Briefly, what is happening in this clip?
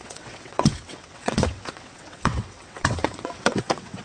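Hatchet splitting dry sticks into kindling.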